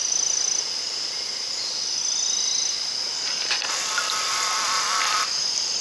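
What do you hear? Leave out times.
Steady high-pitched chorus of insects trilling continuously.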